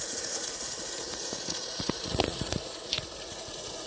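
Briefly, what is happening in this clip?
Battery-powered O gauge model locomotive and coaches running along garden track, heard faintly as a steady hiss and low hum.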